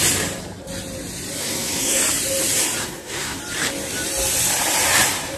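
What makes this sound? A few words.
straw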